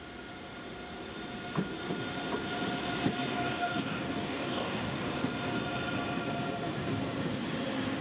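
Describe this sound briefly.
ICE 3 high-speed train pulling into the station, slowing.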